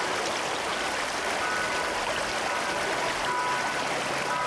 *Quasi-Binaural - best listening with headphones.
On the Ilm bridge of Bad Berka city, the river manifests its distictive baseline textures as Church bell joins in in the 49th second in the left channel. Occassional engines of cars run through the stereo space adding energy and dynamism to the soundscape.
Gear: MikroUsi Pro, my ear lobes and and ZOOM F4 Field Recorder.